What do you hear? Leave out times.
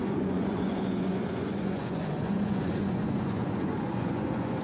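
Tram running along a city street, heard from on board: a steady rumble of steel wheels on rails and running gear, with a faint whine that slowly shifts in pitch.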